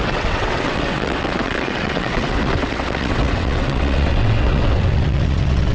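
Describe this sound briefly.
Steady rain falling on the street and pavement.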